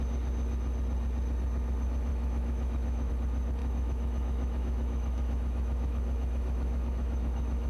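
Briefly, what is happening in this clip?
Diesel locomotive idling out of sight: a VIA Rail F40PH-2's EMD 16-645 two-stroke V16 diesel, giving a steady low hum that holds even throughout.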